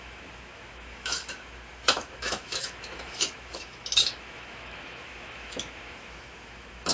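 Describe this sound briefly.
Small metal injection-pump parts clicking and clinking against each other and their container as they are fished out of a gasoline soak: a dozen or so irregular sharp clicks, a few louder knocks among them.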